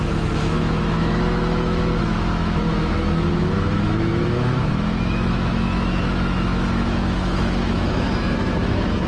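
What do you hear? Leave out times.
Can-Am Renegade 1000 ATV's V-twin engine running under way while the quad splashes up a shallow creek.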